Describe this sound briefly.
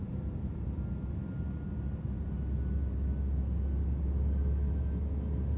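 Airbus A320-200ceo engine and air noise heard inside the cabin, a steady rumble and hiss.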